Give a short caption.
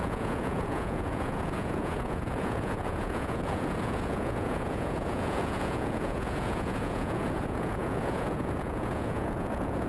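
Steady, loud wind noise buffeting the microphone of a camera riding on a road bike at speed.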